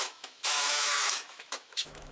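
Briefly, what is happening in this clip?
Cordless drill driving a Malco Turbo Shear attachment through a ribbed steel siding panel.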